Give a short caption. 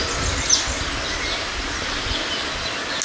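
Outdoor background ambience with faint bird chirps, broken by a few light clicks and taps of hands and utensils at a work table.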